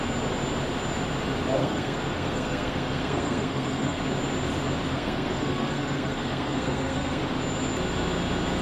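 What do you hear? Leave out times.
Steady hum and hiss of running medical equipment in a laser eye-surgery room, even and unchanging, with a faint steady high-pitched whine on top.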